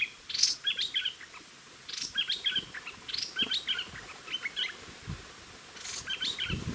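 Streak-eared bulbuls chirping in short, quick phrases of several notes, about one phrase a second, with a pause partway through. Soft low rustling can be heard near the end.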